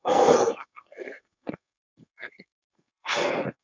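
A man breathing out hard with exertion during a resistance-band shoulder exercise: two forceful exhales about three seconds apart.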